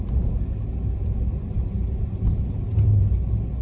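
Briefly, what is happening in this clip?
Toyota HiAce minibus running, heard from inside the passenger cabin: a steady low rumble of its 2.8-litre diesel engine and road noise while driving.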